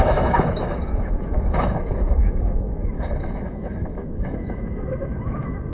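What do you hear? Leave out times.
Electric radio-controlled car driving on grass: a high motor whine and running noise that start suddenly and loud.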